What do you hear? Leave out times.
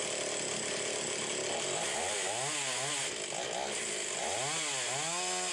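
Stihl 024 AVS two-stroke chainsaw running.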